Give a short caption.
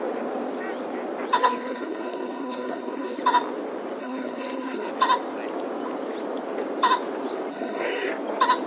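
Common pheasant calling.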